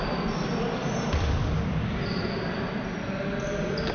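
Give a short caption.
Basketball game sounds: the ball bouncing on the court floor, with several short, high squeaks of sneakers.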